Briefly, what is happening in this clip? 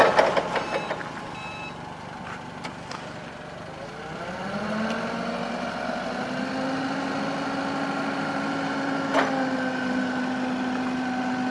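Cat 2C5000 propane forklift's engine running as it drives, its revs rising and falling.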